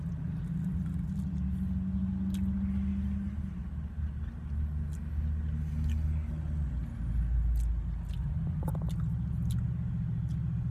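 Low, steady rumble of a vehicle engine running, heard inside a minivan's closed cabin, with a few faint clicks over it.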